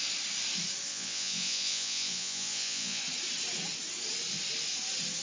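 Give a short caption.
Steam locomotive hissing loudly and steadily as steam blows out around the engine.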